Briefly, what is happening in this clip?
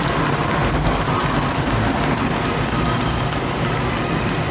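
A pot of pork sinigang broth simmering steadily, with a continuous fine bubbling and crackle of small bubbles breaking at the surface.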